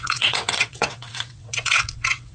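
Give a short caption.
Plastic handling noises: a small hard-plastic glitter tray clicking and scuffing in the hands and being set down, in short scattered bursts.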